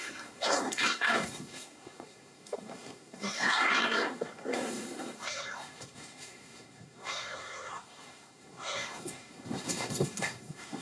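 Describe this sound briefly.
A pit bull and a Chinese Crested dog play-fighting.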